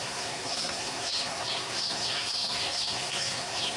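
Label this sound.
birds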